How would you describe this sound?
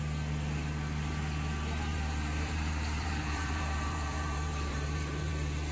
Sound effects > Vehicles
A tractor passing by slowly.